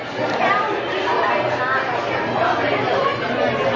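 Indistinct overlapping conversation and chatter of diners in a restaurant dining room.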